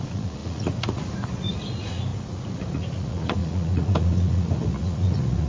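Steady low hum of the idling car heard from inside the cabin, with a few sharp, separate taps of blackbirds' feet and beaks on the hood as they land and peck at french fries.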